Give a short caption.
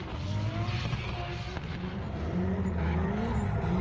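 Drift car sliding sideways around a tight circle. The engine revs rise again and again while the rear tyres screech.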